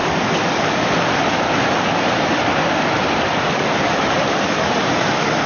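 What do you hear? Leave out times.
Mountain creek running fast over rocks.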